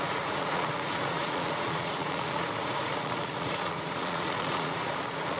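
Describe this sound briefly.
Steady, loud drone of a Hughes 500 helicopter's engine and rotor as it pulls the hard line, running without letup.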